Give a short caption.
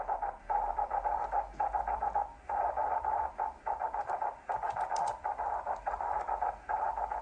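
Rain-scattered 10 GHz SSB signal from a distant station heard through a Yaesu transceiver's speaker: a strong, rough, raspy hiss in the midrange that chops on and off irregularly, without clear pitch, as rain scatter smears the signal.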